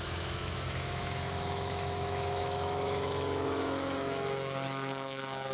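Light propeller plane's piston engine at full power on a short takeoff run, a steady propeller drone whose pitch drops a little about three and a half seconds in.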